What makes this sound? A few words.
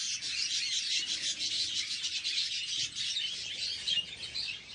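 budgerigar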